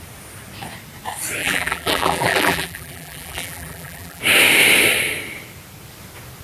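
Paper pages of a spiral-bound sketchbook being handled and turned: scattered rustling with a sharp snap about two and a half seconds in, then a single brief swish about a second long near the end.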